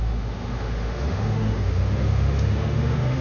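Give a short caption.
Road traffic: a steady low engine rumble.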